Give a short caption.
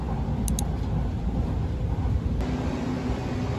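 Steady low rumble of a vehicle in motion.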